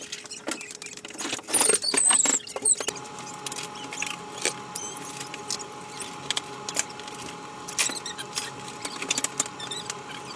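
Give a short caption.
Aluminium shanty frame poles and hardware being handled, with irregular clicks and clatter and bursts of high, wavering squeaks.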